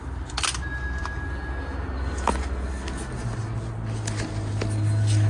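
A doorbell button being pressed: a couple of sharp clicks, the loudest about two and a half seconds in, over handling noise and a low steady rumble.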